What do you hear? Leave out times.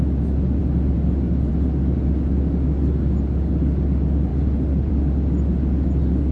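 Airliner cabin ambience: the steady low drone and rumble of a passenger jet in flight, heard from inside the cabin.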